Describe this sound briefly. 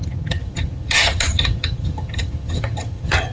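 Irregular clicks and light taps, with a few sharper knocks among them, from handling a dirt bike's front brake caliper and brake hose as they are fitted to the fork leg.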